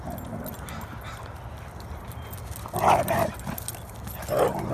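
Dogs in rough play, with two short bursts of dog vocalizing about a second and a half apart, the first about two and a half seconds in and the louder of the two.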